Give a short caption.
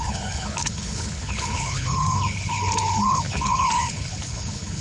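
Baby long-tailed macaque whimpering.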